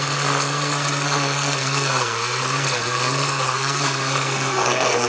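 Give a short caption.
Glass-jar countertop blender motor running with a steady hum as it chops a block of cheese.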